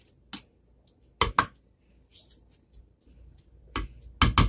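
Red silicone spatula patting buttered graham-cracker crumbs down into a glass baking dish to form a crumb base. It makes a scatter of short, sharp taps: one about half a second in, two close together around one and a half seconds in, and a quick run of four near the end.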